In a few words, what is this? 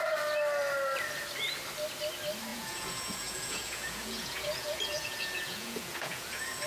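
rooster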